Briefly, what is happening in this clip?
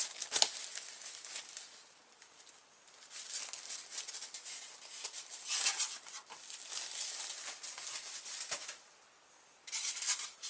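Utility knife blade scoring and cutting thin polystyrene foam plates along a steel ruler, sped up, in repeated short scratchy bursts with quiet gaps between them.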